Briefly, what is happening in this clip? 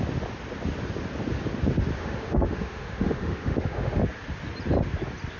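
Wind buffeting the microphone over the rush of rough Baltic Sea surf breaking on the shore. The gusts are strongest in the first two-thirds and ease off later, when a few brief knocks are heard.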